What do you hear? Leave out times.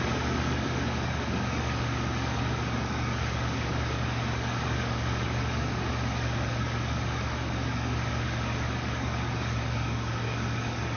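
Kitfox 5 light aircraft's engine and propeller droning steadily, heard from inside the cockpit, during a slow approach and landing on grass.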